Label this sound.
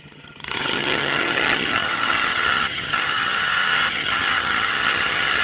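ATV engine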